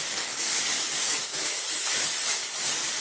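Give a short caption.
Thin plastic shopping bag crinkling and rustling without a break as gloved hands handle it, with many small irregular crackles.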